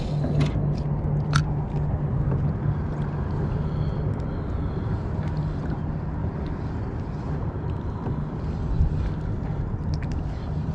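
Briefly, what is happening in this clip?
Spinning rod cast and lure retrieved from a kayak.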